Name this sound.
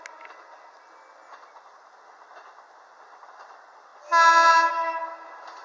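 train horn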